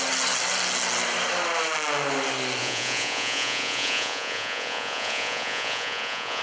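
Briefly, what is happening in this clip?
Piston-engined aerobatic propeller planes flying past.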